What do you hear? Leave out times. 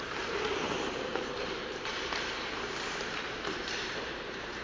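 Ice hockey practice rink sounds: a steady scrape of skates on the ice with a dozen or so sharp clacks of pucks and sticks, some of them pucks hitting the boards and glass, ringing in the echoing arena.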